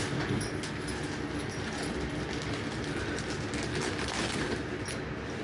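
A soft low thud at the start, then light rustling and a few small taps as a pack of paper tissues is handled over a tissue box, loudest about three and a half to four and a half seconds in.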